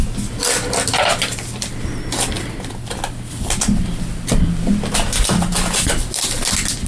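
Hands handling baseball cards and a trading-card pack wrapper: light rustles and clicks, turning into denser crinkling and tearing near the end as a new pack is ripped open.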